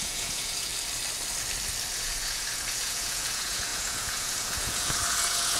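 Veal saltimbocca frying prosciutto-side down in hot butter in a nonstick pan: a faint, steady sizzle. About five seconds in there is a light tap and the sizzle grows a little louder as a second slice goes into the pan.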